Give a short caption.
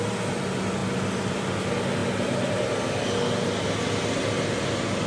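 Hitachi ZX210 long-arm excavator's diesel engine running steadily as the machine works its boom, an even, unbroken hum.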